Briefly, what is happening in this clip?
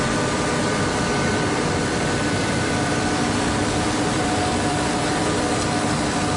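Two-stage granulation line running.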